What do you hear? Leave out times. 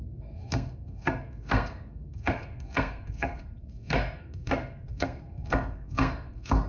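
Chef's knife slicing carrots into thin strips on a bamboo cutting board.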